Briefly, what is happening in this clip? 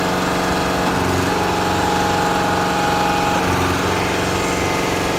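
Diesel engine of a trailer-mounted concrete pump running steadily while pumping concrete.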